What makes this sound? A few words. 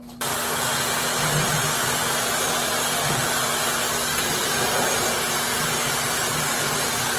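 hair dryer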